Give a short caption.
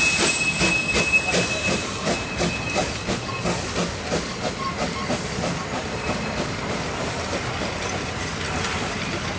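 A10 No. 6, an 1865 Neilson-built tank steam locomotive, pulling away with its train: exhaust chuffs and hissing steam.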